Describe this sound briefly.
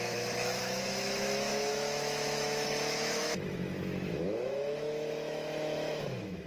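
Big-bike motorcycle engine revved and held at high revs while standing, the way it is run for an exhaust noise check.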